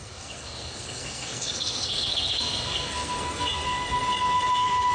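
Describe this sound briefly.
Soft outdoor ambience fading in from silence.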